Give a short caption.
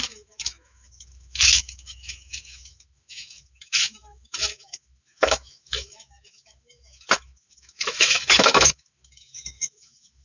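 Thin dry wooden strips being split and snapped by hand: a scattered series of sharp cracks and splintering tears with quiet gaps between them.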